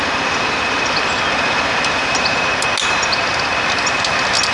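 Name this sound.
diesel locomotive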